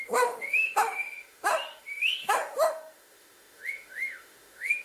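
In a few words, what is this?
cockatiel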